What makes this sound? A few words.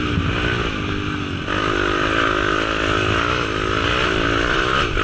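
motorcycle engine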